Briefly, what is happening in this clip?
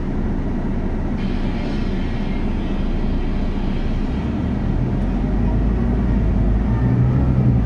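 Inside a Scania Castrosua New City articulated city bus with a compressed-natural-gas engine and ZF Ecolife automatic gearbox: a steady interior rumble of engine, drivetrain and road noise.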